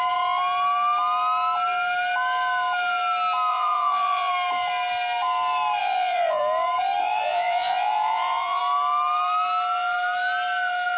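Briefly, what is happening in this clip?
Several sirens sound together.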